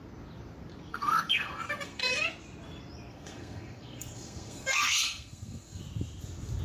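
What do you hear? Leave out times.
A pet parrot calling in clusters of short, pitched calls, several sliding down in pitch.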